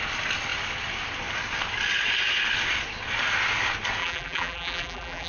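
Plastic toy bulldozer truck pushed by hand through sand on a concrete floor: a gritty scraping and rattling of its wheels and blade, loudest about two seconds in, with a few sharp clicks near the end.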